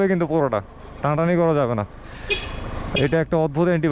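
Speech: a person talking in three short stretches, over low road noise from a motorcycle ride.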